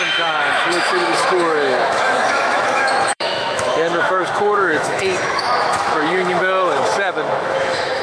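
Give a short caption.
Basketball game in a large gym: a ball bouncing on the hardwood and players' and spectators' voices calling out, with the hall's echo.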